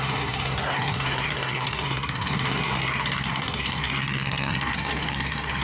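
Farmtrac 6055 tractor's diesel engine running steadily under load as it pulls two harrows through tilled soil, with voices of the onlookers mixed in.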